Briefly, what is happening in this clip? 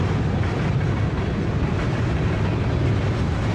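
CPKC freight train's cars rolling across a steel truss lift bridge.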